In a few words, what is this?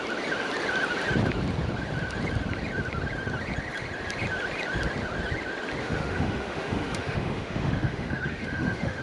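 fishing reel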